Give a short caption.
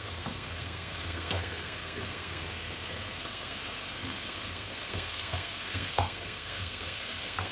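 Chicken strips frying in a pan with a steady sizzle while being stirred with a wooden spatula, which scrapes and knocks against the pan now and then.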